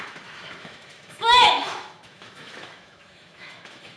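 A single short, loud, high-pitched vocal cry about one and a half seconds in, rising and then falling in pitch, like a whoop of exertion during a fast footwork drill.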